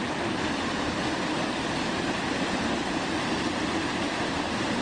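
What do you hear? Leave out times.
Steady rushing of a waterfall cascading over rock ledges into a shallow, rocky creek.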